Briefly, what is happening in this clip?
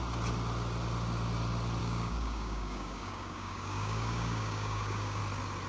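Diesel tractor engines running hard, their pitch stepping up and down several times as the throttle changes, pulling against each other in a tug-of-war under heavy load.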